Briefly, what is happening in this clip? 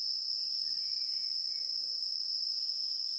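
A steady, high-pitched insect chorus buzzing without a break, with a few faint short chirps over it.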